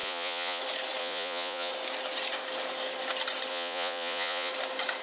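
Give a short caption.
Zato Blue Devil twin-shaft shear shredder running, its slow rotary shears chewing scrap steel with a continuous metallic crunching and clatter over a steady machine hum.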